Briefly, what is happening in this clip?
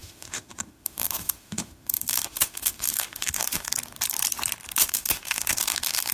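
Plastic wrapping of an LOL Surprise ball crinkling and tearing as it is peeled away by hand.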